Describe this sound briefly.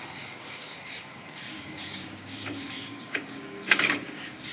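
Scattered sharp knocks and clacks, a dozen or so spread irregularly, from a plastic pet-door flap swinging against its aluminium frame and a child clambering on a wooden deck. Faint bird chirping runs underneath.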